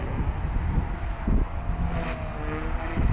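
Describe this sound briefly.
Align T-Rex 250 electric RC helicopter's rotor and motor whine, the pitch wavering up and down as the rotor speed changes through 3D manoeuvres. Gusty wind buffets the microphone with a rumble that swells and fades.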